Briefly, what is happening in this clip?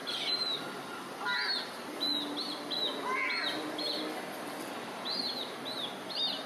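Herring gull chicks peeping.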